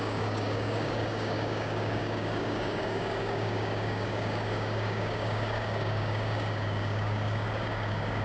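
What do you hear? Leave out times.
Heavy diesel engine of a John Deere cable skidder running close by.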